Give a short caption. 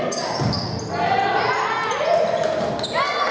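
Basketball dribbled on a hardwood court during live play, with players' and coaches' voices calling out across a large gym.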